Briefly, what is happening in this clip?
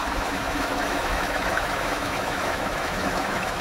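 Water running and trickling steadily through an exposed field drain tile at the bottom of an excavation.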